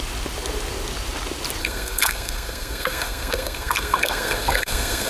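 Splashing and sloshing in shallow stream water as a hand lowers a caught fish in and releases it: a run of sharp, irregular splashes, the loudest about one and a half seconds in, over a faint steady hiss of moving water.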